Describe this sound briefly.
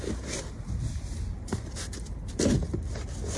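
Snow shovel scraping and chopping into snow in irregular strokes.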